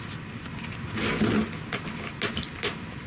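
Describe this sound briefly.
A cat's paw tapping and scraping at a clear plastic insect case. Scattered light clicks.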